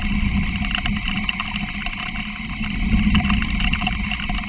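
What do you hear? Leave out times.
Rain and wind noise on an outdoor osprey-nest camera's microphone during a summer rainstorm, loud and steady with small patters.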